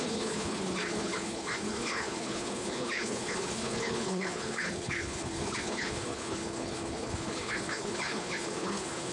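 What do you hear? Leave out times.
Honeybees buzzing at the entrance of a hive, a steady hum of many wings as bees fly in and out.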